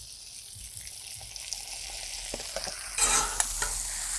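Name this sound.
frying food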